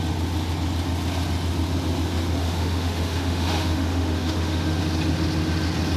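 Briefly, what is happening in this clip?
Kubota MX5100DT tractor's four-cylinder diesel engine running steadily under load while it drives a Land Pride flail mower shredding grass.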